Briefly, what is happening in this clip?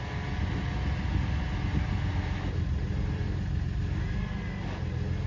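2009 Dodge Ram 3500 HD wrecker's engine running while the hydraulic boom and wheel-lift are worked.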